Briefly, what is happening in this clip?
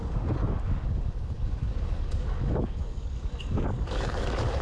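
City road traffic heard from a moving bicycle.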